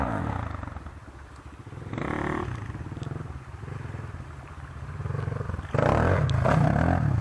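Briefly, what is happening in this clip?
Enduro dirt bike engines revving hard as the bikes push through a muddy creek.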